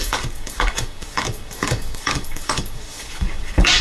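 A tarot deck being shuffled by hand: a run of quick, sharp card flicks and slaps, about three or four a second, with a louder snap near the end.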